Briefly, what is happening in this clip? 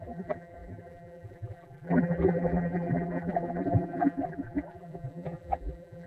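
Scuba regulator exhalations heard underwater.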